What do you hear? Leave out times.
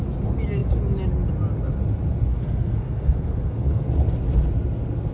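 Steady low rumble of a car driving, heard from inside the moving car on a phone microphone, with faint voices now and then.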